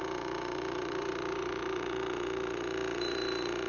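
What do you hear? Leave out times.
Home-made tin-can thermoacoustic engine with a balloon diaphragm running on water vapour, its oscillation giving a steady, even hum with a clear pitch.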